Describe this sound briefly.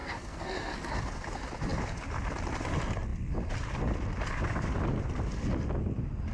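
Wind rushing over the microphone and tyre noise on a dirt trail while riding a mountain bike fast along the trail, with no engine heard.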